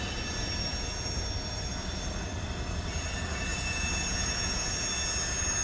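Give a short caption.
Freight cars rolling past with several steady, high-pitched wheel squeals over a low rumble.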